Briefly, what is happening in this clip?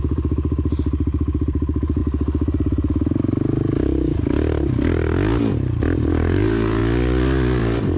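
Sport quad's engine running steadily at low throttle.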